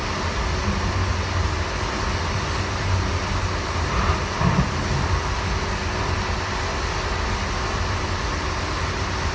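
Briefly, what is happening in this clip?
Steady low rumble of a Siemens U2 light rail car running along the track, heard from inside the passenger cabin, with a faint steady whine above it.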